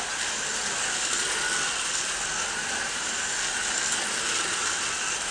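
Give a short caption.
Four SCX Compact 1:43-scale slot cars racing around a plastic track: a steady whir of their small electric motors and a rattle of the cars running in the track slots.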